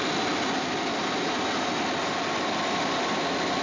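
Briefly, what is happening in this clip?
Helicopter engine and rotor noise heard from inside the cabin in flight: a steady drone with a faint high whine running through it.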